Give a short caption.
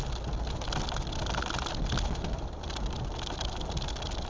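Land Rover on a four-wheel-drive run: a continuous low engine rumble, with many small knocks and rattles throughout.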